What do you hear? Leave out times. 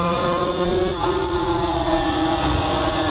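Two-stroke racing motorcycle engine running hard on track, heard from on board. Its pitch climbs through the gears and drops sharply for corners several times, with brief breaks at each shift.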